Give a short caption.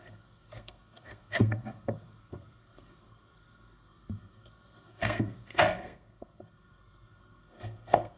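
Chef's knife cutting a peeled carrot on a wooden cutting board.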